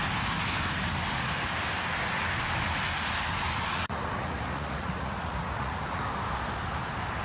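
Steady noise of motorway traffic from cars passing at speed, with a sudden short break about four seconds in.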